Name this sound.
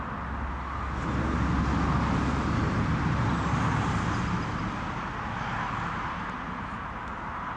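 clock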